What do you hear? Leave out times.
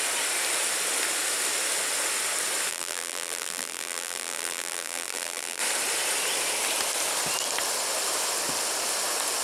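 Shallow river water rushing steadily over a stony riffle.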